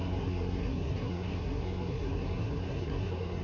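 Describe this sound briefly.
Pitts Special biplane's piston engine and propeller running steadily in flight, heard from the cockpit.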